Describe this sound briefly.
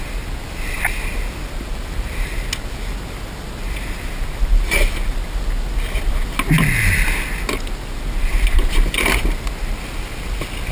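A salmon splashing and thrashing at the surface beside a kayak as it is drawn in by hand on the leader, in several short bursts, with scattered knocks of the fish and gear against the kayak hull over a steady low rumble.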